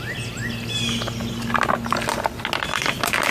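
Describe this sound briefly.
Soft plastic water pouch crinkling and crackling in the hand as it is squeezed to force water through a squeeze-type water filter. The sound comes as irregular sharp crackles and clicks.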